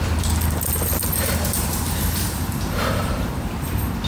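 Light metallic jingling of a dog's collar tags as the dog moves close by, with two sharp clicks about a second in, over a steady low hum.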